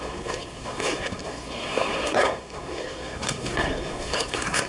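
Metal tongs clicking and scraping against a sheet pan as pieces of roast chicken and potatoes are turned over, with one sharp clack a little over two seconds in and a smaller one near the end.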